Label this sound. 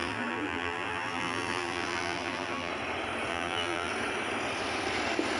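motor grader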